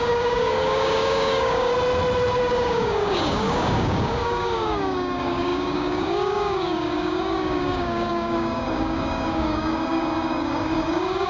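Walkera F210 racing quadcopter's brushless motors and propellers whining, the pitch rising and falling with the throttle. About three and a half seconds in, the pitch drops sharply and climbs back.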